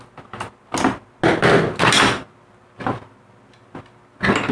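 Plastic housing of a mini sewing machine being pried apart by hand: a series of short plastic clicks, creaks and scrapes, the loudest a cluster about one and a half to two and a half seconds in, as the casing's clips give way.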